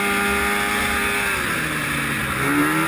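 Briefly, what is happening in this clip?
1974 Rupp Nitro 340 snowmobile's two-stroke engine running at high revs under racing throttle. Its pitch dips and climbs back several times as the throttle is eased and reopened.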